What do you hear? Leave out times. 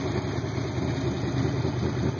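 Chevrolet small-block 383 stroker V8 with a stage 2 roller cam, running on an engine run stand through headers and mufflers.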